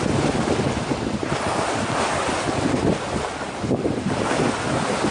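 Wind buffeting the microphone in gusts over the wash of choppy harbour water, with no distinct engine tone.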